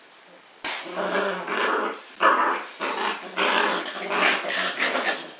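Bearded Collie puppies growling as they play-fight, starting suddenly about half a second in and going on in a run of loud calls with short breaks.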